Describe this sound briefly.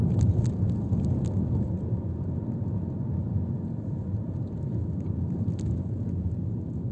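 Steady low rumble of a moving bus's engine and road noise heard from inside, with a few light clicks or rattles.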